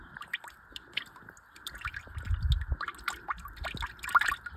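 Used motor oil dripping and splashing into a drain pan: a run of small, irregular drips and plops.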